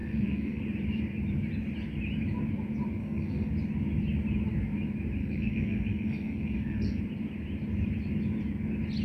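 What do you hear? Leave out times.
Birds chirping in a morning chorus: many short, scattered calls over a steady low background hum.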